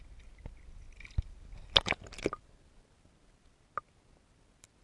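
Creek water splashing and sloshing as a hand lowers a brook trout into it, with a cluster of sharp splashes about two seconds in. Then the sound turns muffled and near quiet as the camera goes underwater, with a couple of faint clicks.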